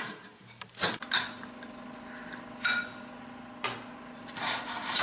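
Pressure cooker lid being fitted and locked onto the pot: a few short metal clinks and knocks with some scraping. A steady low hum sets in about a second in.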